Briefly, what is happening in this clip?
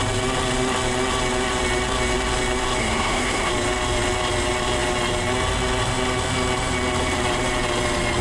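Cordless drill running steadily, spinning a cutter that turns the neck of a 7.62x39 NATO brass case locked in a Hornady case trimmer, fed slowly up and back along the neck.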